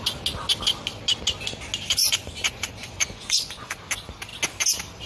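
Great egret chicks begging for food in the nest: a fast, steady run of short, sharp calls, several a second, with three louder calls about a second and a half apart from the middle on.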